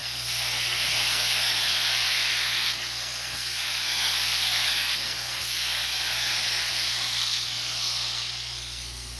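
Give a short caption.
Upholstery extraction tool drawn across a fabric sofa cushion.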